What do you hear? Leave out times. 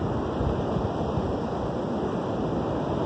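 Lake Michigan surf breaking and washing up a sand beach.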